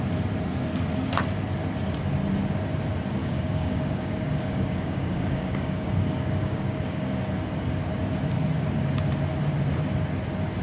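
Steady low background rumble with a faint constant hum, and a single sharp click about one and a half seconds in.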